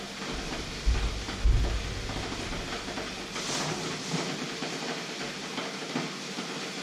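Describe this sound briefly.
Steady hiss of water heating in a stovetop kettle, broken by scattered knocks and clinks of kitchen things being picked up and set down.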